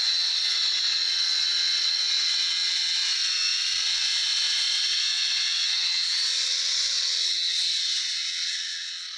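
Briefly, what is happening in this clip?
Angle grinder with an abrasive iron-cutting disc cutting through a small block of wood: a loud, steady high whine that drops in pitch as the disc bogs down in the wood, rises again.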